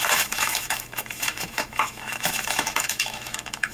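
Paperboard packaging box being opened by hand: a string of small clicks and rustles of the card flap, the sharpest about a third of a second in.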